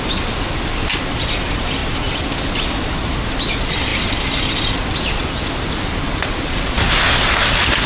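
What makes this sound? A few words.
outdoor ambience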